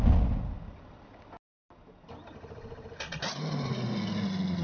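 A deep whoosh in the first second, then, about three seconds in, a new Mercury 200 V6 outboard engine cranks and catches, its revs dropping and settling into a steady idle.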